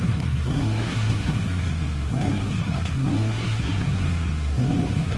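2020 Mercedes-AMG G63's twin-turbo 4.0-litre V8 revving through its side-exit quad exhaust, blipped about four times and dropping back to idle between blips.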